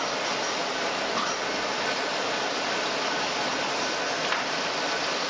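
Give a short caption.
Six-spindle Cone automatic lathe running: a loud, steady, even mechanical noise with no break.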